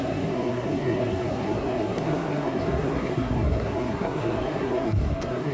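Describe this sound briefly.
Cabin noise inside a Bombardier CRJ-200 on the ground: a steady hum with a held whine from its rear-mounted General Electric CF34 turbofans at idle.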